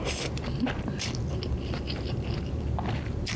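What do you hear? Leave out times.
Close-miked eating sounds: a person chewing and slurping stir-fried thin egg noodles.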